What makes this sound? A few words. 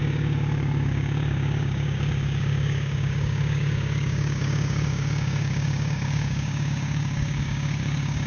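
motorcycle exhaust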